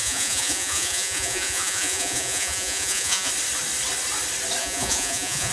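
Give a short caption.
Water running steadily, with a few light clinks and knocks over it.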